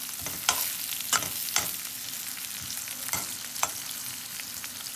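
Halved habanero chiles and chopped onion sizzling in hot oil in a frying pan, with about six sharp knocks and scrapes of a utensil against the pan as they are stirred. The onion is being pan-fried until lightly charred for a salsa.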